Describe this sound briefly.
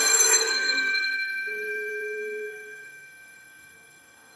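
Bell of a 1975 RWT rotary-dial telephone ringing.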